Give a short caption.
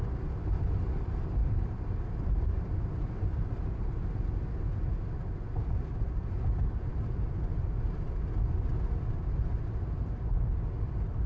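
A car driving along, heard from inside the cabin: a steady low rumble of tyres and engine.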